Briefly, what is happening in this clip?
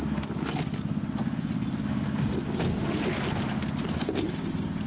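Concrete mixer's small engine running steadily through a concrete pour, with scattered clanks and scrapes of metal pails of concrete being handled and emptied.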